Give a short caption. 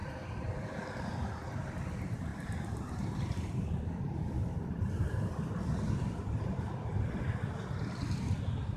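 Freight train of gondola cars rolling past, with a steady low rumble of wheels on the rails.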